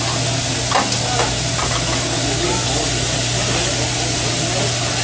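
Diced chicken sizzling on a hot hibachi griddle over a steady low hum. About half a second in, a sharp metal clack of a spatula on the griddle, with a smaller one just after.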